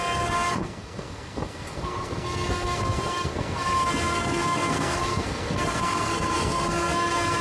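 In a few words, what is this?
train horn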